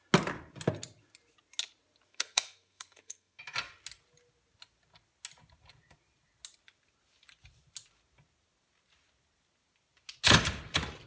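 Loud clunks of a metal wrench being set down on the bench, then sparse clicks of tools being handled around the vise. Near the end comes a louder, denser run of clicking as the ACDelco ARW-1209 cordless 3/8-inch ratchet is run against a bolt torqued to 55 ft-lb. It fails to break the bolt loose, which is beyond its 45 ft-lb rating.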